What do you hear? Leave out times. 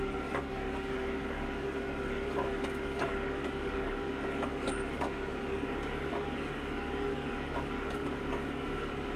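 Yanmar compact tractor's diesel engine running at a steady speed, with scattered light clicks and knocks.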